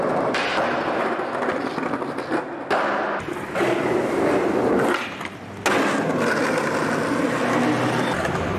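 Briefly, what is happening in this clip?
Skateboarding: wheels rolling on concrete with sharp pops, grinds and board landings around stairs and steel handrails. The sound comes in short clips that cut abruptly from one to the next.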